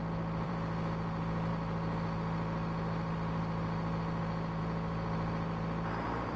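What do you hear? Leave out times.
Large circular sawmill blade cutting through a big oak log, over the steady drone of the engine that drives the mill.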